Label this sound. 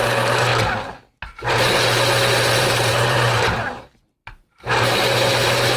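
electric pencil sharpener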